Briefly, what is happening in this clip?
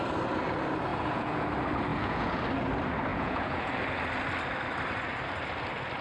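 Road traffic: a steady rumble of passing motor vehicles.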